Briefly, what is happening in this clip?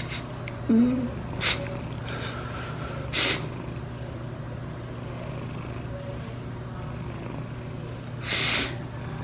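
A man crying quietly.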